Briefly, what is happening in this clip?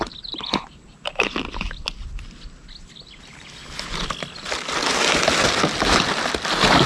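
Close crunching and crinkling handling noise.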